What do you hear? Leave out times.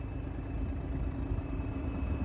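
BR Class 14 diesel-hydraulic locomotive D9526 working past.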